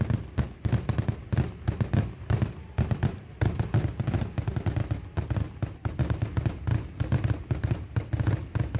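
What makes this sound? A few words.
fireworks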